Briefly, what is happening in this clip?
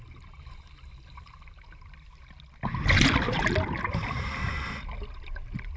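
Open-circuit scuba breathing heard underwater.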